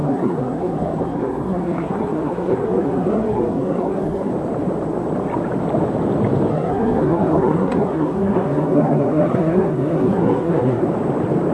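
Steady low rushing of water heard underwater, with a few faint ticks now and then.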